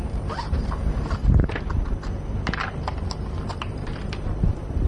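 Irregular taps, clicks and knocks of objects being handled, with one louder thump about one and a half seconds in, over a steady low hum.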